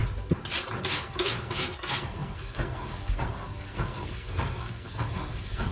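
A trigger spray bottle squirted five times in quick succession into a bathtub, followed by a hand scrubbing the tub's surface with soft rubbing strokes.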